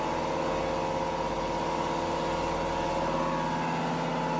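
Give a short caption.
The horizontal spindle of a CNC machining center is cutting metal: a steady machining whine and hum made of several held tones.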